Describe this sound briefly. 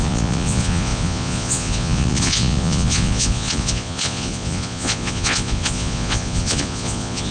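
Freshly lit wood fire of split kindling and small logs crackling, with sharp irregular pops.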